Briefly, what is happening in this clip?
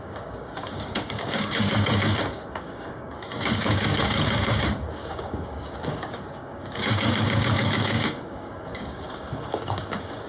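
Juki industrial sewing machine stitching canvas binding onto a bag seam, running in six short bursts of rapid, even stitching with pauses between them while the bag is turned along the seam.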